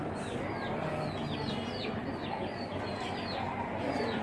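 Birds chirping: a run of short, high chirps that fall in pitch, several a second.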